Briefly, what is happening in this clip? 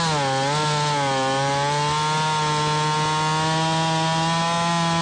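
Stihl 029 two-stroke chainsaw.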